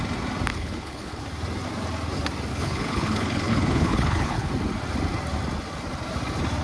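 Motorcycle engine running steadily on the move, with wind noise on the microphone.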